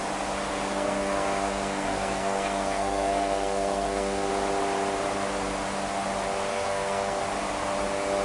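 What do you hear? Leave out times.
Steady hum made of several even tones over a faint hiss.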